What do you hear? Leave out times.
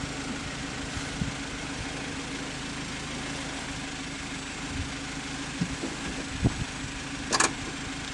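Steady low engine hum, like a vehicle idling, with a few low thumps of wind on the microphone and a couple of sharp clicks.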